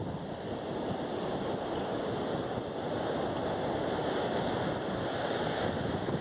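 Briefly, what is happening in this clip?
Ocean surf washing on a beach, a steady rush with wind buffeting the microphone.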